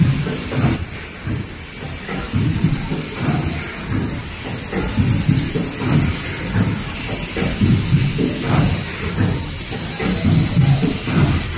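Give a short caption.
Automatic KN95 mask production line running.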